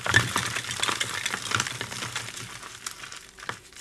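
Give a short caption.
Reformed gym chalk being squeezed and crushed by hand into loose powder: dry, gritty crunching and crackling that comes in irregular bursts.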